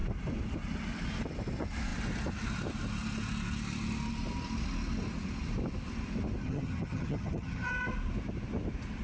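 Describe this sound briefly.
Traffic heard from a moving vehicle.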